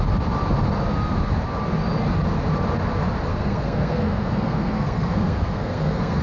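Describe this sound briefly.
Downtown street ambience: a steady rumble of traffic.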